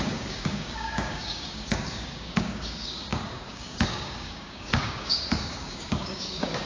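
A basketball being dribbled on a concrete court: a run of sharp bounces, roughly one every half second.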